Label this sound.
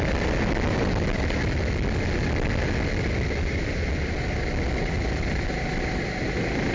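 kart engine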